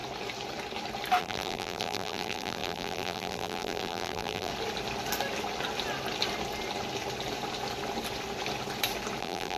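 Chicken karahi cooking in ghee in a large pot, bubbling and sizzling steadily as cream is poured in, with a single sharp click about one and a half seconds in.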